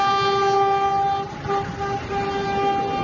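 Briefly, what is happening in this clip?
Train horn sounding a chord: one long blast.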